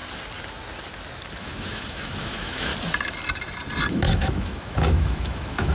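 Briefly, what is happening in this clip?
Handling noise from a camera being moved through dry brush: twigs rustling and ticking against it.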